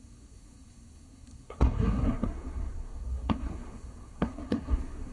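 A 10-go (about 30 cm) aerial firework shell fired from its mortar: one deep boom about one and a half seconds in with a long rumbling echo, then five or six sharp separate pops as the small rising-effect bursts attached to the shell go off during its climb.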